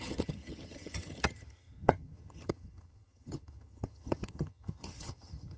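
Footsteps crunching in packed snow, a string of short, uneven crunches.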